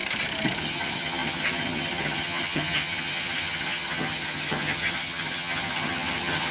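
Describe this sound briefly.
New Holland 480 tractor's diesel engine idling steadily, with irregular sharp clinks and scrapes of a spade digging into sand and gravel.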